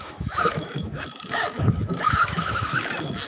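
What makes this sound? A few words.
fishing reel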